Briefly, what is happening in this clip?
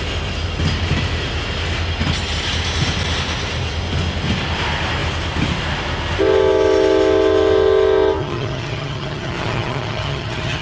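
Loaded tank cars of a freight train rolling by with a steady rumble and wheel clatter over the rail crossing.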